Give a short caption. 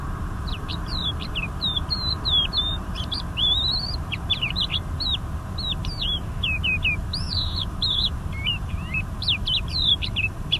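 Crested lark singing a long, nearly unbroken run of quick high notes, many sweeping steeply down in pitch.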